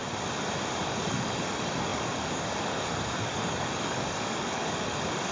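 Steady, even rushing outdoor background noise with no distinct sounds in it.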